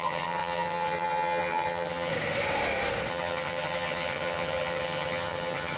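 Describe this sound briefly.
A small motor vehicle engine runs with a steady pitched hum.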